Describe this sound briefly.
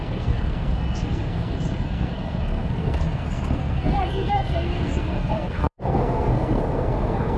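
Cabin noise of a diesel-hauled Belgrano Norte commuter train running along the track: a loud, steady rumble of wheels and running gear.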